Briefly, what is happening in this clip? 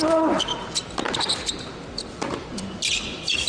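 Tennis rally on a hard court.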